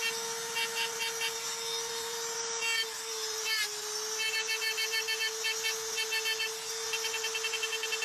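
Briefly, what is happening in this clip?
Handheld electric engraving tool running at a steady whine while its bit cuts lines into a dark slab. The bit scrapes in bursts of rapid ticking as each stroke is cut.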